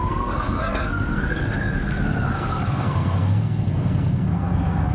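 A siren wailing, its pitch rising for about two seconds, falling slowly, then starting to rise again at the end, over the engines of classic American cars driving past, which grow louder about three and a half seconds in.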